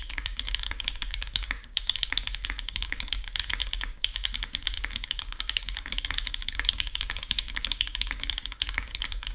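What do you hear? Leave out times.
Fast, continuous typing on a Dalco 959 Mini custom mechanical keyboard with lubed and filmed Gateron Minks switches, GMK keycaps and an o-ring-mounted aluminium plate with no foam. The keystrokes run together in a dense stream of clacks with only a few short pauses.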